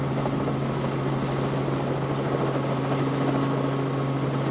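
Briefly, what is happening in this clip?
Light helicopter's engine and rotors heard from inside the cabin as it comes in low over the airfield to land: a steady drone with a strong low hum.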